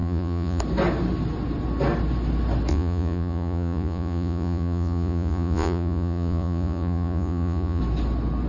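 Steady background hum and whir of a fast-food restaurant's machinery, with a faint steady high whine running through it and three short knocks, the clearest about five and a half seconds in.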